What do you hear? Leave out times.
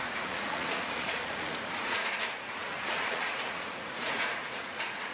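Caterpillar 320D L hydraulic excavator digging: its diesel engine runs under load while the steel bucket scrapes through wet, gravelly dirt, with soil and stones crunching and spilling in repeated surges.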